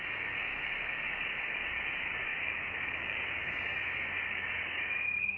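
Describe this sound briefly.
Sonified space data.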